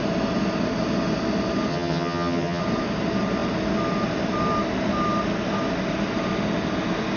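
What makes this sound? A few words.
airport ground equipment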